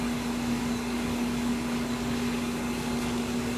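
Room tone: a steady machine hum holding one constant low tone over an even hiss.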